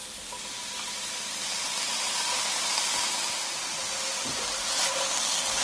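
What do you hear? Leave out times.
Sliced mushrooms and red bell pepper strips hitting a hot cast-iron skillet and sizzling steadily.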